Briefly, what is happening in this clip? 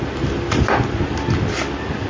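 Metal cutlery clinking against dishes.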